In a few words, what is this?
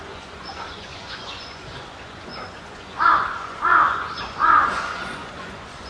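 crow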